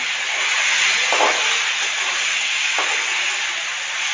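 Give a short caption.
Masala-coated fish pieces going into hot oil in a steel kadhai.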